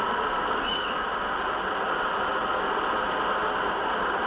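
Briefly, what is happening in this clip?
Hair dryer running with a steady, even blowing hiss.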